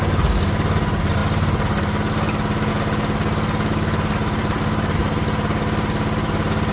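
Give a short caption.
Mini excavator engine idling steadily.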